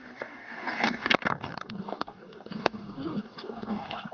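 Pool water splashing and gurgling right at a waterproof camera as it is splashed and dipped under the surface, with the sharpest splashes about a second in.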